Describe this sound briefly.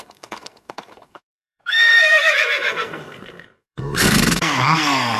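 Galloping hoofbeats.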